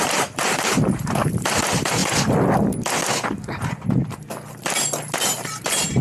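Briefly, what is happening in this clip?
Red-dot-sighted competition pistol firing rapid strings of shots, heard from the shooter's position. Runs of closely spaced shots are broken by brief pauses as he moves between targets.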